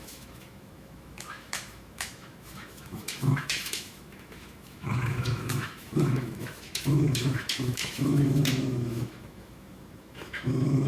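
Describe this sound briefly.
Cardigan Welsh Corgis growling in play while tugging a toy in tug-of-war.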